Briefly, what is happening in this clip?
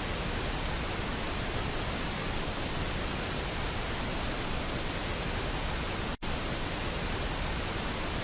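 Waterfall rushing.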